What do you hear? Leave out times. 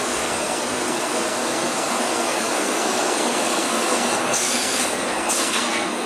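Automatic bag packing machine running with a steady mechanical din, broken by four short, sharp hisses of compressed air from its pneumatic cylinders.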